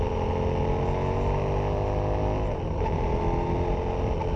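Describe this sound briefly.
KTM 1190 Adventure's V-twin engine running through a Wings aftermarket exhaust, heard from the rider's seat while riding, its pitch rising and falling several times with throttle and gear changes.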